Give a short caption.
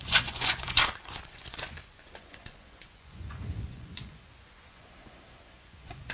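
A foil trading-card pack wrapper torn open and crinkled by hand.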